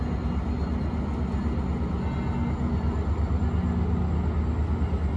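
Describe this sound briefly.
Metrolink commuter train pulling out.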